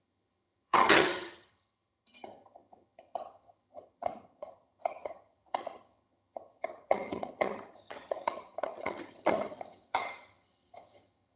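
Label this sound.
metal parts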